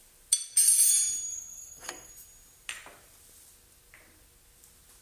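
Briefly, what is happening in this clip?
Steel lathe tooling being handled: a sharp click.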